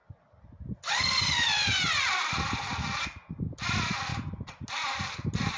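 Cordless electric screwdriver driving a screw into a desk's metal frame. One run of about two seconds whose whine drops steadily in pitch, then a few short bursts as the screw is driven home.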